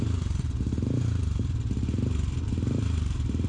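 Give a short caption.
Yamaha WR155R's single-cylinder four-stroke engine running through a Radamel Racing exhaust with its sound valve open (racing mode) and an open air filter. It idles steadily.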